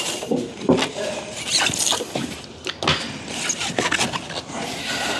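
Handling noise: rustling and a few light knocks, about one a second, as marker sheets are laid out on a boat's floor.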